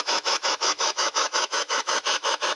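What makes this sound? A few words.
static noise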